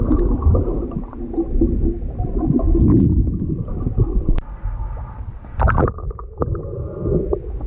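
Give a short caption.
Muffled underwater sound of a snorkeler moving in pond water: low rumbling and gurgling, with a few sharp knocks.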